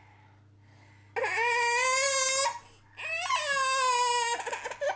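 A toddler's high-pitched cries: two long, drawn-out wails, the first starting about one and a half seconds in.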